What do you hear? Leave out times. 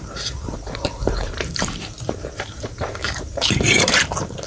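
Close-miked eating of Maggi instant noodles: wet chewing and biting, mixed with sharp clicks and scrapes of a metal fork against a foil tray.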